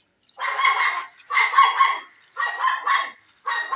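A dog barking repeatedly, in four short runs of barks about a second apart.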